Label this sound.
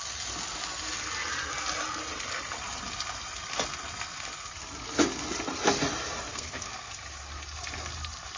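frying meat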